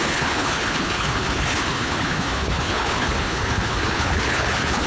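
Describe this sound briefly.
Sea waves washing and breaking over shoreline rocks.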